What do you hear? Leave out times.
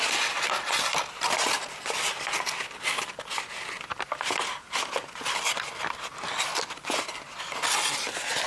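A large, pre-creased sheet of origami paper being folded by hand, rustling and crinkling continuously with many sharp crackles as the creases are pushed and pinched together.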